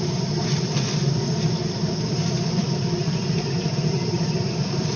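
Forest ambience: a steady high-pitched insect buzz over a low steady hum, with a brief faint rustle about a second in.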